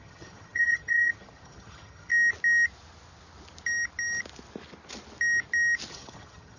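Hunting dog's beeper collar sounding its point signal: a pair of short high beeps about every one and a half seconds, which tells the hunter the dog is holding a point.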